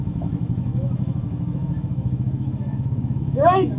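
Steady low drone of an idling engine, running evenly with a fast regular pulse. A brief voice rises near the end.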